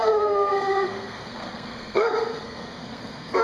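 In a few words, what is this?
dog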